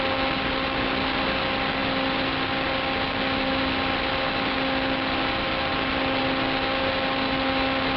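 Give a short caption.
Steady electrical hum and hiss on the audio of an FPV video-feed recording: a buzz of evenly spaced tones over a flat noise floor that does not change with the plane's motor load.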